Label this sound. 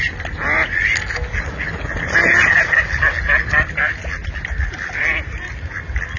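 duck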